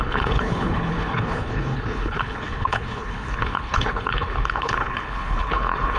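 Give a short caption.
Bicycle ride heard from an action camera carried along: steady rolling and wind noise with continual rattling clicks.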